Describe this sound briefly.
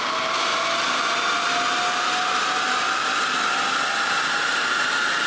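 Volkswagen Golf 6 1.4 TSI's turbocharged four-cylinder engine working under load on a roller dynamometer during a power-measurement run. Its pitch climbs slowly and steadily as the revs rise.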